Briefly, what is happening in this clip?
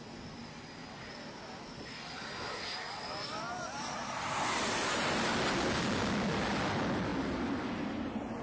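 Jet aircraft landing on a carrier deck.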